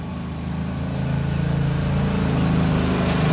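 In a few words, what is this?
rumble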